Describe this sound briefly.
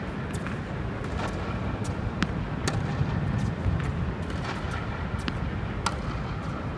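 Tennis balls being struck and bouncing on a court.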